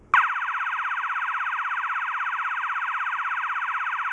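System Sensor MA-series multitone fire alarm horn sounding a loud, rapidly pulsing high tone. This is the tone chosen with a clip on its A tab. It starts abruptly about a third of a second in.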